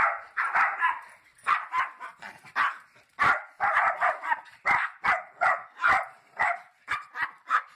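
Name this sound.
dog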